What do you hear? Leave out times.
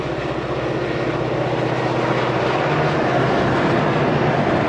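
Two 81-class diesel-electric locomotives working hard up a grade with a heavy train, their engine rumble growing louder as they approach and pass.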